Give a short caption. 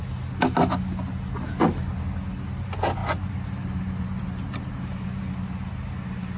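Sharp metallic clicks and taps of the DeWalt pole saw's sprocket cover, chain and hand tools being handled during chain installation.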